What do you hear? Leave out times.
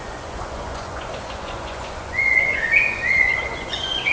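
A bird whistling clear notes.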